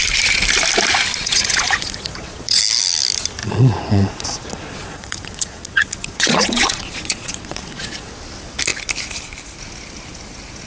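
Ultralight spinning reel being cranked and handled: a burst of quick ratcheting clicks and whirring, then a few separate sharp clicks and knocks, the loudest about six seconds in.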